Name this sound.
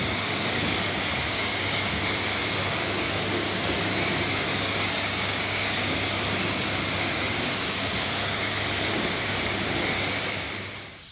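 pressure washer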